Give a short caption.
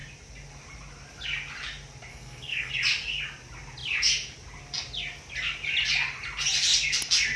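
Budgerigar chirping: a long run of short, high chirps in irregular clusters.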